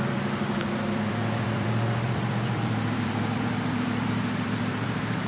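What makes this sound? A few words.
engine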